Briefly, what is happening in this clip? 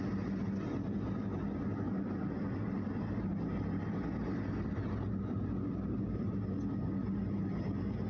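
Steady road and engine noise of a car cruising on a highway, heard from inside the cabin: an even rumble with a constant low hum.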